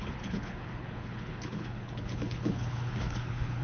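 Fillet knife slicing along a striped bass's spine, the blade giving small crackling ticks as it cuts through skin and scales, over a steady low hum.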